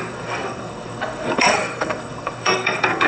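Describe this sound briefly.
Socket wrench ratcheting as a bolt on a Camso X4S track frame is tightened to about 30 foot-pounds.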